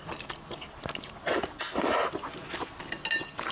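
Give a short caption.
Close-miked eating of a bowl of noodles in broth (malatang with wide potato noodles): wet chewing and short slurps, coming in bursts several times.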